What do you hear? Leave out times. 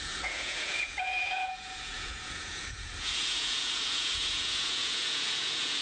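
GWR 5700-class pannier tank locomotive hissing steam.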